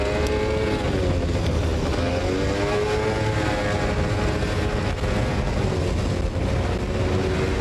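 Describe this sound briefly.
Moped engine under way.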